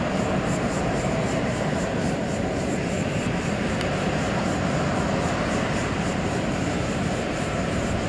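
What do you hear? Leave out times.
Steady jet noise from an Airbus A340-600's four Rolls-Royce Trent 500 turbofans as the airliner slows on its landing rollout, with a faint high whine over it.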